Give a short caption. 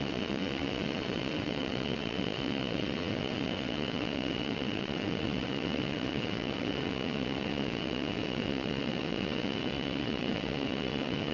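Airbus A321 cabin noise from a window seat: the steady roar of the jet engines and rushing air.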